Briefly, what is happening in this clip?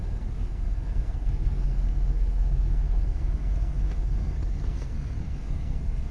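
Ram 2500 pickup engine idling, a steady low rumble heard inside the cab.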